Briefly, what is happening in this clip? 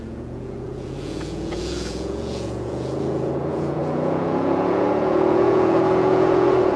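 The Ford 7.3-liter gas V8 of a 2020 F-250 accelerating hard under load in tow mode, pulling a camper and a boat trailer.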